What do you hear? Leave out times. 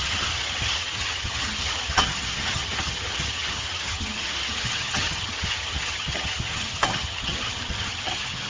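Curried lamb mince sizzling steadily as it fries in a nonstick pan, stirred with a wooden spatula, with a few sharp knocks of the spatula against the pan.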